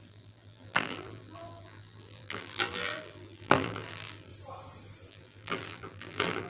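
A metal spatula scrapes and knocks against an iron tawa as it presses and turns a stuffed paratha. There are several sharp clanks and scrapes, the loudest about a second in and again just before the four-second mark, and a quicker run of them near the end.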